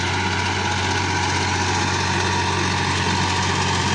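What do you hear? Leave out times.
Sonalika tractor's diesel engine running steadily under load as it drags an implement through a flooded paddy field. The engine grows slowly louder.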